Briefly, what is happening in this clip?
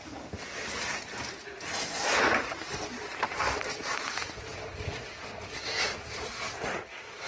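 Cavers crawling through a low, rocky crawlway: irregular scraping and shuffling of bodies, gloves and boots over gritty rock and loose stones, with small knocks of stone and gear.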